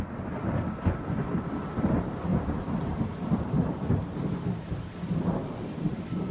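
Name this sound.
thunder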